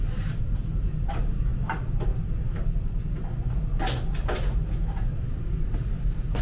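Sharp clicks and knocks of a folding Torx key set against the plastic cover of a wide-format printer as its cover screws are driven back in, about six of them, some in close pairs. A steady low hum runs underneath.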